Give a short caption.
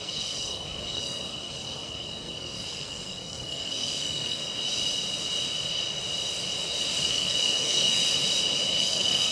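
Twin Klimov RD-33 turbofans of a MiG-29UB two-seat fighter running at taxi idle with a steady high whine over a rushing roar.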